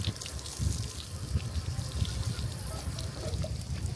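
Water splashing and trickling in short irregular bursts, over a steady low rumble of wind on the microphone.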